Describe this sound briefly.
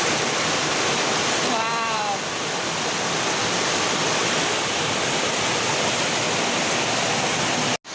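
Rainwater from a downpour rushing in a flood over a cobbled street and cascading down stone steps: a steady rushing of water.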